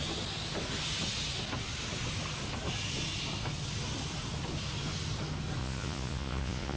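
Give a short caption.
Steam train running: a steady low rumble and hiss with scattered clicks of wheels over the rails.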